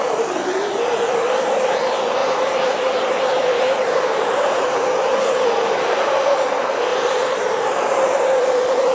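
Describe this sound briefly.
Handheld gas torch with a yellow fuel cylinder burning, its flame hissing loudly and steadily with a steady tone as it is played over a fresh epoxy resin pour to pop surface bubbles.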